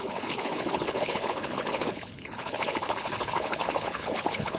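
Muddy water in a basin splashing and sloshing as a hand rapidly swishes a toy vehicle back and forth to wash off the mud. It comes in two bouts with a short pause about two seconds in.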